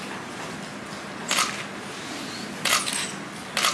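Room tone of a hall heard through a microphone, with a steady low hum and three brief knocks about a second apart in the second half.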